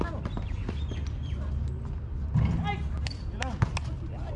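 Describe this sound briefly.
Basketball bouncing on an outdoor concrete court, a few sharp separate bounces during a fast break, with players shouting over it.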